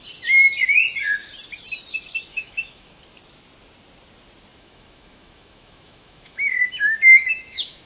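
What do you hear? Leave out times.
Songbirds singing.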